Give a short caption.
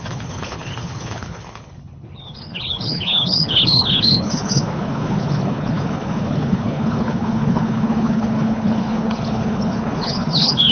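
Birds chirping outdoors in the morning, two short clusters of quick high chirps over a steady low hum.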